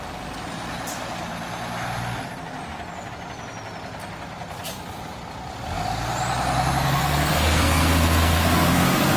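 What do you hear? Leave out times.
Fire engine's diesel engine revving as the rig pulls out.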